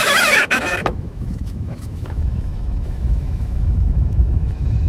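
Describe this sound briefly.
Wind rumbling on the microphone.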